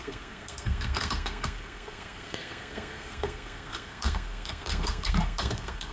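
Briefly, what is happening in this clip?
Computer keyboard typing in several short bursts of keystrokes, entering a file name.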